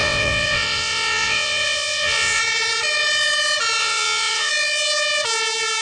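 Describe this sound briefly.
German two-tone sirens (Martinshorn) of fire brigade vehicles responding on an emergency call.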